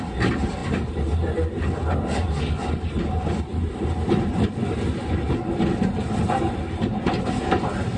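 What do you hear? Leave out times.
Sapporo streetcar M100-type car M101 running, heard from inside: a steady rumble of wheels on rail, with frequent knocks and rattles from the track.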